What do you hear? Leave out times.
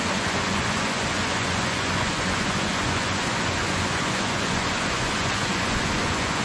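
Waterfall: water falling and splashing in a steady, even rush.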